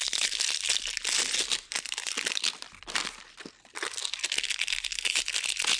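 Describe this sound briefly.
Foil wrappers of jumbo baseball-card packs being torn open and crinkled, with cards handled in between.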